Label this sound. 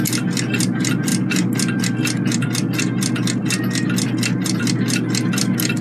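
clock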